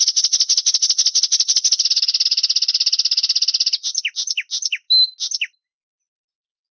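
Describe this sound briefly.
Marsh warbler singing: a fast run of repeated down-slurred notes.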